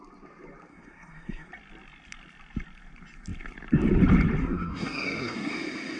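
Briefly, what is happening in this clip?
Scuba diver breathing underwater through an open-circuit regulator.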